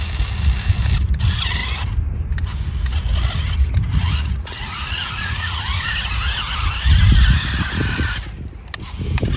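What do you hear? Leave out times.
Toy RC rock crawler's small electric motor and plastic gearbox whining as it drives and struggles through sticky mud, its tyres caked and clogging. Bursts of low rumble come and go.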